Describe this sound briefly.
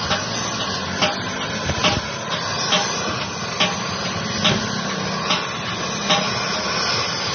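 Gas torch flame hissing steadily as it heats the trunnion on a Massey Ferguson tractor differential housing to free it for removal.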